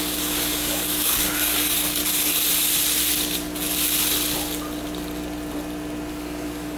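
Thin plastic shopping bag rustling and crinkling as it is pulled open by hand, with one sharp knock about a second in. The rustling stops about four and a half seconds in, leaving a steady low hum.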